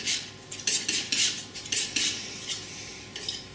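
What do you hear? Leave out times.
Painting knife scraping and spreading oil paint on a palette while mixing a colour.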